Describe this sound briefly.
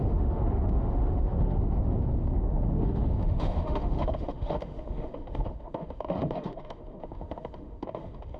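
Wind rushing over the microphone of a camera mounted on a gliding hang glider.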